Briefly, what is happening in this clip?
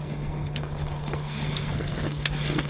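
Soft, irregular clicks and taps from an ice fishing rod and reel being handled while jigging, over a steady low hum.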